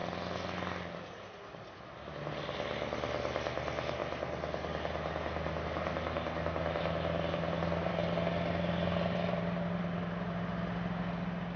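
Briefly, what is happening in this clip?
Scania R 620's V8 diesel engine pulling the truck away and working up through the gears.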